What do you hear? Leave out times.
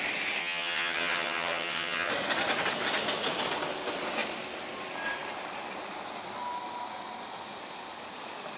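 City street traffic on a slushy road.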